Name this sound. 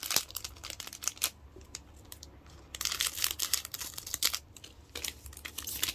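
card pack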